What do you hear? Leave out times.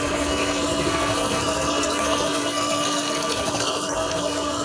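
Electric hand mixer running steadily, its beaters whirring through egg yolks and sugar in a stainless steel bowl, with a steady motor whine.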